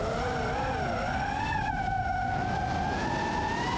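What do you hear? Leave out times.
FPV quadcopter's electric motors whining over a rush of air.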